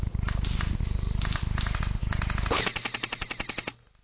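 Airsoft gun firing a full-auto burst of about a dozen shots a second for about a second, stopping abruptly, heard close through a gun-mounted camera. Before the burst there is a loud low rumble of handling and wind noise.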